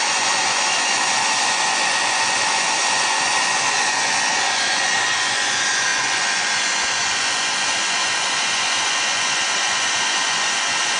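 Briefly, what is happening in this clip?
Heat gun blowing steadily with a fan whine, heating the aluminium chainsaw crankcase around the main bearing bore so it expands to take the tight bearing.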